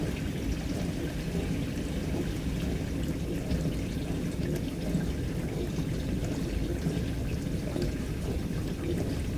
Sound effects > Objects / House appliances
dishwasher-running-close
A sound of dishwashed running from a close distance. Recorded with Zoom H6 and SGH-6 Shotgun mic capsule.